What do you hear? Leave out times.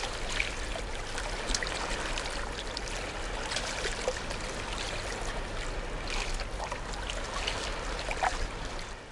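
Water trickling and splashing steadily.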